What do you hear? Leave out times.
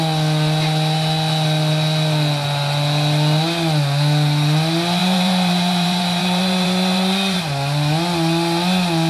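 Stihl MS 381 two-stroke chainsaw running at high revs, cutting into a large banyan stump, its engine note wavering as the chain takes the load.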